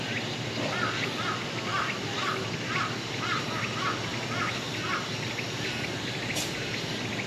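A bird calling in the background, a run of about eight short repeated notes, roughly two a second, that stops about five seconds in, over a steady low outdoor hum.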